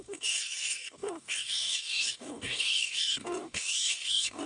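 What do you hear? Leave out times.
Large flying foxes (kalong) screeching and squabbling.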